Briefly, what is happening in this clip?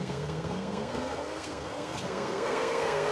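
Drag-race car's engine revved up and held at high revs through a burnout, the spinning tyres adding a loud hiss.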